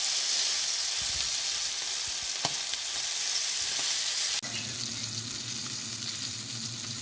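Whiting fillets sizzling steadily in hot oil and butter in a stainless steel frying pan, with a single light click about two and a half seconds in. About four and a half seconds in, the sizzle suddenly drops quieter and a low steady hum joins it.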